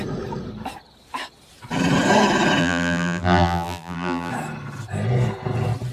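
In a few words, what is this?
roar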